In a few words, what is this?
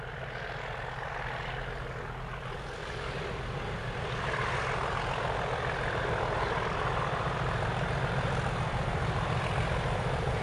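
diesel locomotive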